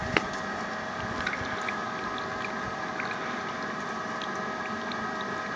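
A steady mechanical hum with hiss, holding several fixed tones, with a few faint scattered ticks.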